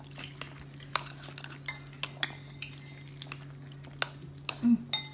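Chopsticks stirring noodles and meatballs in a ceramic bowl, knocking against the bowl in scattered, irregular clicks over a low steady hum.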